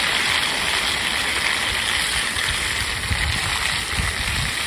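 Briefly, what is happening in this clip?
Wild yamabudō grapes frying in hot oil in a foil pan: a steady sizzle and bubble of the oil, with a few sharp ticks.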